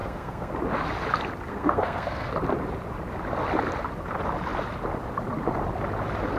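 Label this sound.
kayak paddle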